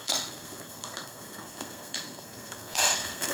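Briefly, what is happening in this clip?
Light clicks and knocks from a handbag being handled and its strap hardware fastened, with one brief metallic ring.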